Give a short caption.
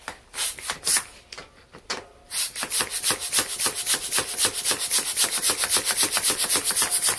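Small handheld bicycle mini pump worked in quick strokes on a mountain-bike tyre valve, each stroke a rasping hiss of air.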